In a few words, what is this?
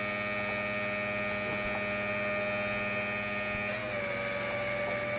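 electric motor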